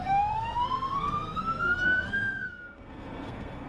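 Ambulance siren wailing in one slow sweep that falls and then rises for a couple of seconds. It cuts off abruptly about three seconds in, leaving steady car road noise.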